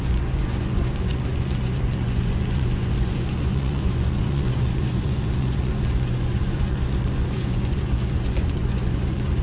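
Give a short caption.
Steady in-cabin drone of a car driving at motorway speed, its engine hum and tyre noise on the wet road running evenly without change.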